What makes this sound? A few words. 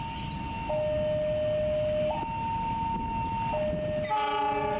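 level crossing alarm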